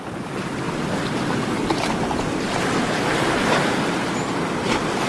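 Steady rushing of small waves breaking on the beach, with wind.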